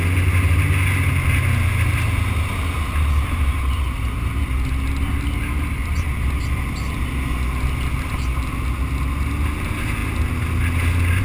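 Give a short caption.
Suzuki Hayabusa motorcycle being ridden at city speed, heard from a camera mounted on the bike.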